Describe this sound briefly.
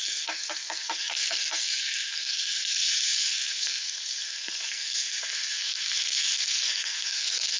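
Chopped tomatoes and sliced meat sizzling in two cast-iron skillets over campfire embers: a steady high hiss with scattered sharp crackles, and a wooden spoon stirring in the pan.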